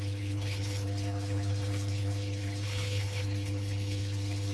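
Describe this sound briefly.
Loud, steady electrical buzz: a low hum with a stack of steady higher overtones and a hiss on top, unchanging throughout.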